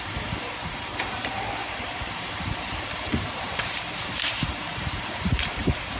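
Light taps, thumps and a few sharp clicks of hands handling scissors, a plastic drinking straw and card on a tabletop, over a steady background hiss.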